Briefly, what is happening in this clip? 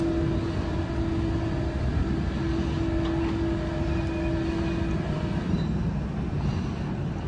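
Steady low rumble of distant city and harbour traffic.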